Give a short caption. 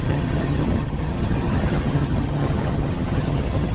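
Freight train cars rolling past at speed: a steady, loud rumble of steel wheels on the rails with clattering over the rail joints.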